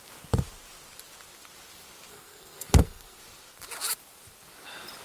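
Two dull knocks about two and a half seconds apart, the second one louder, followed by a short rustle.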